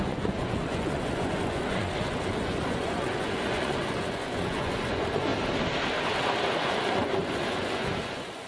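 Long, steady rumble of a cable-stayed concrete bridge collapsing in a demolition with explosives, fading away near the end.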